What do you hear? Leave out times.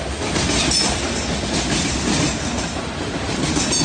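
Freight train's covered hopper and tank cars rolling past: a steady, loud rumble and clickety-clack of steel wheels on the rails.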